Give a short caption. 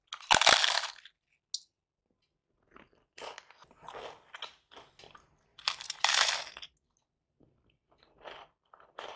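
Close-up crunching of a crisp deep-fried snack being bitten and chewed.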